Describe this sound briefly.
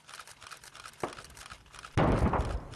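Silo launch of a Dnepr rocket (converted SS-18 ICBM).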